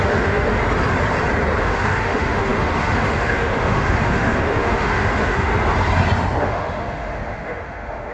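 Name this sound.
train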